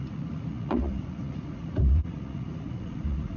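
Two sharp knocks about a second apart as face-paint kit is picked up and handled, the second louder with a dull low thud, then softer low bumps near the end, over a steady low hum.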